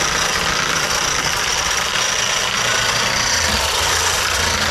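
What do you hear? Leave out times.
Corded electric disc sander switched on and sanding the painted hull of an old boat, a steady high-pitched motor whine with grinding.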